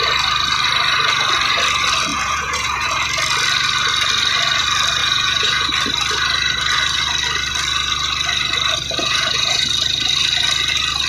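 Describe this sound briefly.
Low, steady engine noise of vehicles climbing a hill road behind a heavily overloaded cane truck that is struggling on the grade, with a constant high-pitched drone over it.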